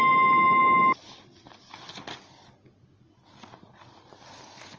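A loud, steady ringing tone that cuts off suddenly about a second in, followed by faint rustling and light taps.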